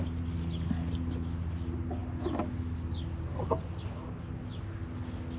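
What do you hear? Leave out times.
Chickens clucking a few times, with a small bird chirping repeatedly in short falling notes, over a steady low hum.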